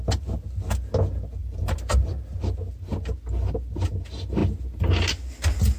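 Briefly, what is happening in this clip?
Irregular clicks and knocks of a screwdriver and hands working screws out of the plastic rear panel inside a refrigerator compartment, over a steady low hum.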